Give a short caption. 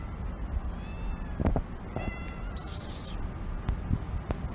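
Stray cats meowing.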